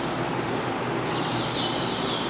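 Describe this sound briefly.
Birds chirping in short high calls, several times over.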